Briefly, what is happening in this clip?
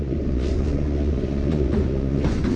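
Sagano Romantic Train's SK200 passenger car running along the track: a steady low rumble with irregular clicks and knocks from the wheels on the rails.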